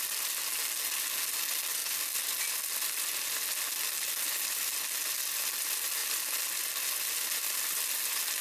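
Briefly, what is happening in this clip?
Eggplant pieces deep-frying in a small pot of hot oil: a steady, dense crackling sizzle as the moisture in the eggplant boils off into the oil.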